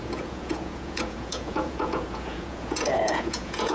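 Light clicks and clinks of a flat steel arbor wrench working the arbor nut of a table saw blade, the nut being snugged up by hand but not fully tightened. The clicks come a couple of times a second, with a quicker cluster about three seconds in as the wrench is lifted off.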